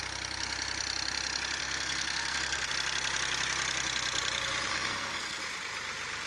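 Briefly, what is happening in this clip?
Fiat 480 tractor's diesel engine running under load as it pushes soil with a front dozer blade.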